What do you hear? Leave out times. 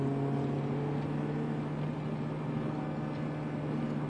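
Car engine running steadily, heard from inside the cabin while driving, over road and tyre noise.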